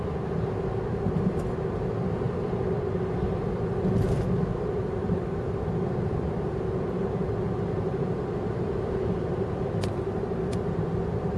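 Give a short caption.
Car driving at a steady speed, heard from inside the car: a constant low rumble of road and engine noise with a steady hum over it.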